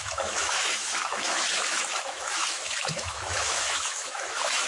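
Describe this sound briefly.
Water of a canyon stream running and splashing, with an uneven crackle and patches of low wind rumble on the microphone.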